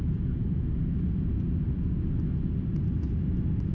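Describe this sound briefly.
Steady low roar of a jet airliner's cabin noise during the climb after takeoff, heard from a window seat.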